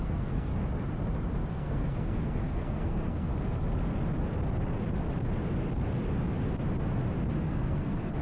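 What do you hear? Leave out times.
Steady wind rushing over the microphone of a moving motorcycle, with engine and road noise underneath. The level holds even throughout.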